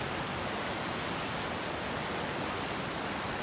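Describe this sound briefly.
Fast mountain creek running over a bed of boulders: a steady, loud rush of whitewater.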